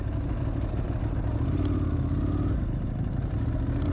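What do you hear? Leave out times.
Ducati Monster 821's L-twin engine with an Akrapovic exhaust, running at low speed with a steady low rumble.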